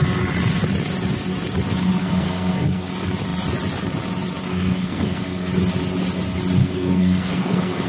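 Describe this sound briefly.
Speedboat engine running steadily under way, with the rush of wind and water around the hull.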